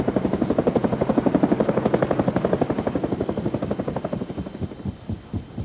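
Helicopter rotor chop, fast and loud at first, then slowing and fading over the last couple of seconds into a slower thudding pulse.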